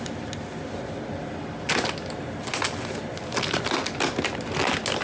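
Plastic packaging crinkling and items being handled and set down on a countertop: a string of sharp rustles and knocks at uneven spacing, starting about one and a half seconds in.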